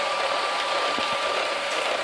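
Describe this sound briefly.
LEGO model train running on plastic track: the locomotive's small electric motor gives a steady whine while the wheels clatter over the track joints.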